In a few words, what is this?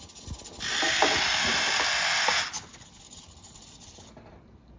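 servo motor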